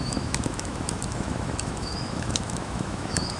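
Wood campfire crackling, with frequent sharp little pops and clicks and a few short, high, steady whistling notes over a low background rumble.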